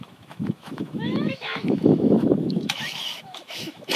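A boy's voice: a short rising cry, then a loud, rough shout lasting about a second in the middle.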